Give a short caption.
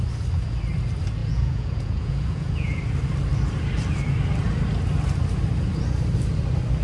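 Forest ambience.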